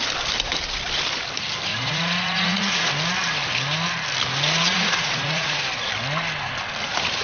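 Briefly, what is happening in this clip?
Leafy greens rustling and stems snapping as they are picked by hand, a dense crackling with small clicks.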